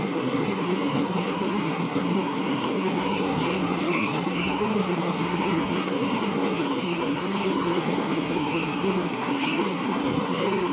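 Steady rush of a river flowing, with a few short bird chirps scattered through it.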